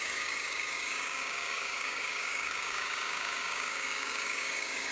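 Makita DJV181Z 18 V cordless brushless jigsaw running steadily with no load, its blade stroking in the air.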